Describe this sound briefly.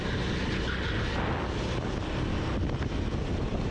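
Honda GX390 single-cylinder four-stroke engine of a Sodi SR4 rental kart running hard at racing speed, with tyres squealing through the corners several times.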